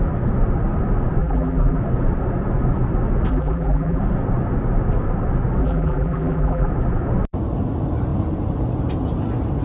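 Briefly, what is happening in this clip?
Steady cabin noise inside an Airbus A380 in flight: a low, even rush of airflow and engine noise.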